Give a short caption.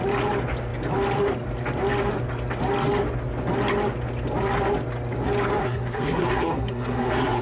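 Top-loading washing machine agitating a sudsy load of clothes.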